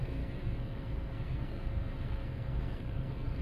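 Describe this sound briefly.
Steady low rumbling drone of a ferry's engines heard on board, with a constant hum over it.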